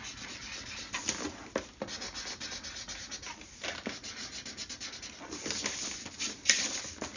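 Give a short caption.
Felt-tip marker rubbing on paper as a child colors in a drawing: a steady scratchy rubbing of short back-and-forth strokes, with a few louder strokes along the way.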